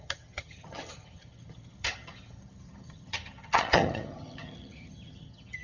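Meter test leads and tools clicking and knocking against the compressor's metal terminals, with a louder knock about four seconds in. Near the end a multimeter gives a short high continuity beep, the sign of a compressor terminal shorted to ground.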